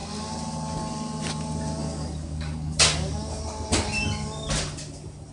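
An engine running steadily at low speed, with three sharp knocks about two and a half, three and a half and four and a half seconds in.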